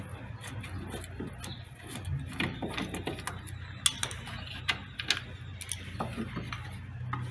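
A screwdriver backs out a screw from the plastic motor shield under a washing machine, then the shield is worked loose and pulled off. The sound is a string of scattered small clicks and knocks of metal and plastic.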